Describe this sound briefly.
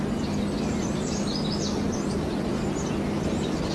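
Outdoor background sound of small birds chirping in quick trills, in several bursts.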